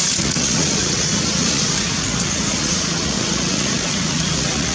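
Steady low engine hum, like distant traffic, under an even outdoor hiss, with a brief hiss right at the start.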